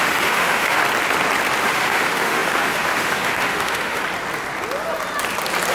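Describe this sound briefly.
Audience applauding steadily.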